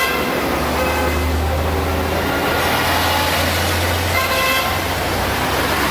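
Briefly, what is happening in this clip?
Hong Kong street traffic with double-decker trams and buses.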